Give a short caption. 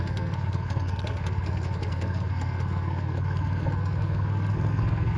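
Small utility vehicle's engine running steadily while it drives, with scattered light rattles and clicks.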